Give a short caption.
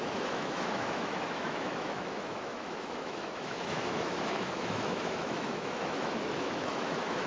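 Ocean surf washing up the beach, a steady rush of breaking waves and foam.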